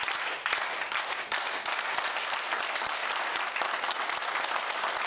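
An audience applauding: a dense, steady clatter of many hands clapping at once.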